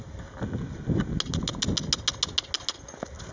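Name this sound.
clicking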